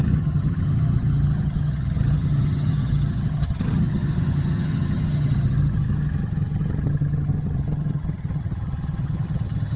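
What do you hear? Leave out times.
Horex Imperator 400 air-cooled parallel-twin engine running at idle.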